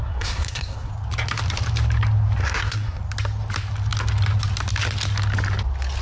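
Footsteps crunching through dry leaf litter and snapping fallen dead bamboo canes, a quick run of sharp cracks and crackles, over a steady low rumble.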